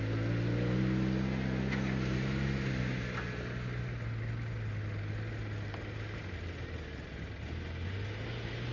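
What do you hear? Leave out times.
Polaris Ranger 6x6 utility vehicle engines running and revving as the vehicles pull away.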